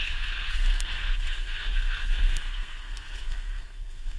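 Downhill mountain bike ridden fast over a dirt forest trail, heard from a helmet camera: low rumble of wind buffeting the microphone and the bike rattling over the ground, with a sharp knock right at the start. The noise eases off near the end.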